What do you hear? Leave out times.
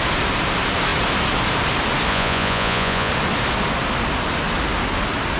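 Large river waterfall rushing, a loud, steady wash of falling water that doesn't change.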